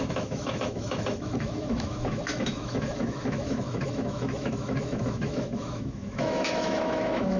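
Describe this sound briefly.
Epson EcoTank ET-2803 inkjet printer printing a page of sublimation paper.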